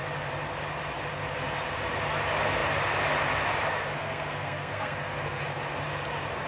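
Passenger train running, heard from inside a Corail coach: a steady low hum under a rushing rolling noise, which swells for a couple of seconds about one and a half seconds in.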